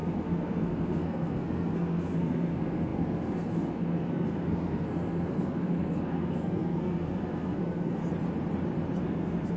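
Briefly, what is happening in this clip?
Boeing 737 cabin noise in flight while climbing: an even, unbroken rush of engine and airflow noise with a low steady hum beneath it.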